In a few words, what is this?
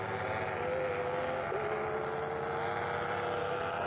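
paramotor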